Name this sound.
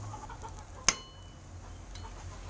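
ladle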